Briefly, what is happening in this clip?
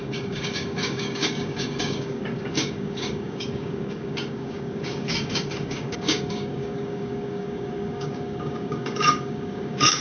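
Steel threaded rods, nuts and metal plates clinking and knocking together as they are handled and fitted on a workbench.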